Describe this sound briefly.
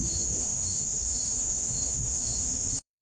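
Insects chirping steadily in a high, even chorus.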